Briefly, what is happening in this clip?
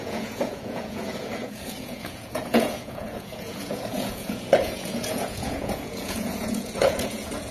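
Metal tray and lidded pot clattering as they are set down on a tiled floor.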